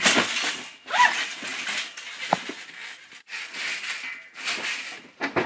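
A person landing heavily on a backyard trampoline after dropping from a tree. Two loud crashes come about a second apart, followed by further bumps and scuffling on the mat.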